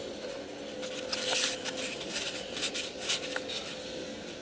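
Irregular rustling and scuffing of handling noise on a handheld camera's microphone as it is moved, over a faint steady hum.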